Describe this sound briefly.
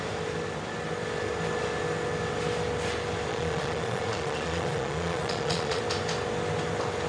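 Steady hum of a forge blower running.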